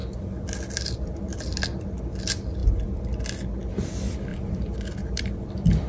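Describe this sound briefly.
A puppy biting and chewing raw red bell pepper: irregular crisp crunches and snaps of the pepper flesh, over a low steady hum.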